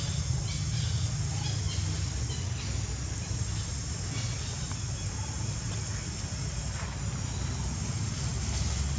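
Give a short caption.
Steady outdoor ambience: insects trilling in an even high drone over a low steady hum, with a few faint clicks.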